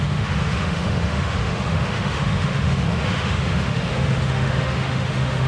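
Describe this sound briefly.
Boeing 787-9 airliner's jet engines rumbling low and steady on arrival.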